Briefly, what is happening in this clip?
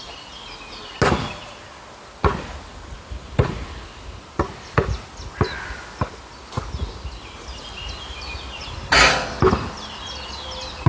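Basketball bouncing on an outdoor hard court.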